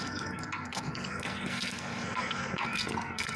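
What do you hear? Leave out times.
Milk squirting from a water buffalo's teats into a steel bucket during hand milking: irregular spurts and splashes throughout.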